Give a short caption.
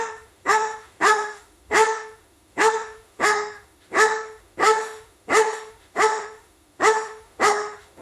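Weimaraner barking over and over in play.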